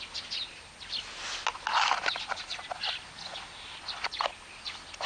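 Hard plastic dog puzzle-toy parts clicking and knocking as they are handled and set down, sharpest twice about one and a half seconds in and again near the end, with faint bird calls in the background.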